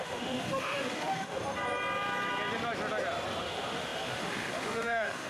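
Busy market street din: many voices talking over one another, with vehicle horns honking several times. One horn blast is held for about a second.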